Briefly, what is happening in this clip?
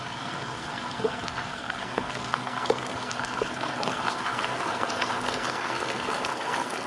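Sauce sizzling in hot oil in a metal wok, stirred with a wooden spatula.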